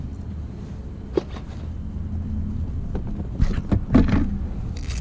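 Vespa Sprint scooter idling with a steady low hum. Over it come a few knocks and clunks as the seat is unlatched and raised, the loudest a cluster about three and a half to four and a half seconds in, then a brief rustle.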